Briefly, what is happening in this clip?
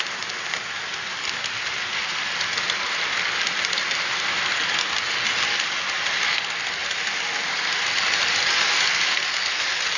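HO scale model freight train, hauled by a ScaleTrains Tier 4 GEVO locomotive, rolling past on the track: a steady rushing clatter of small metal wheels on the rails, peppered with little clicks.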